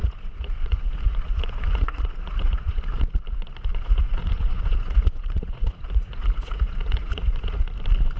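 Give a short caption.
Wind buffeting the microphone over the rumble and rattle of a mountain bike being ridden over rough ground, steady throughout with many small knocks.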